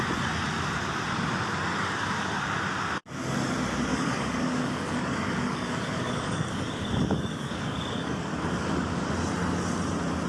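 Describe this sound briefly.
Steady roadside traffic noise from motorcycles and cars passing on a busy city road.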